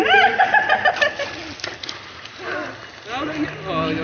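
Children's high-pitched voices calling out without clear words, in two stretches, first right at the start and again about three seconds in, with a few light clicks in between.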